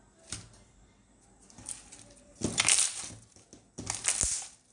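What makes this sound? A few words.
slime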